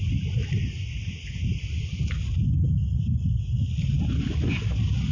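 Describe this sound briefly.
Shallow sea water sloshing and splashing around a person standing waist-deep, as hands work a fishing net under the surface, over a constant low rumble.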